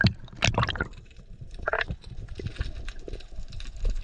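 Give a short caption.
Water gurgling and churning around an underwater camera in its housing, in irregular bursts with a few sharp clicks.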